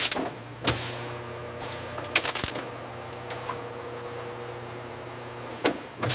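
Factory machinery running with a steady hum, with sharp clanks and clicks at irregular intervals.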